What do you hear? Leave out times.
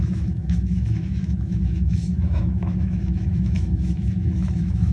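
Dyed cornstarch and gym chalk reforms being squeezed and crumbled by hand, giving a dense, low, continuous squeaky crunch with scattered light crackles of breaking chunks.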